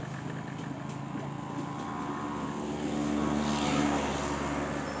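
Electric clay-crushing machine for pottery clay running with a steady motor drone. About three seconds in, a louder rough grinding noise builds and then eases as clay fed into the hopper passes through the crushing rollers, breaking up the stones and lime lumps in it.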